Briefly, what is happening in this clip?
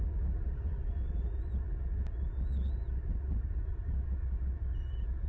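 Steady loud low rumble on an outdoor nest-camera microphone, with a few faint high chirps scattered through it.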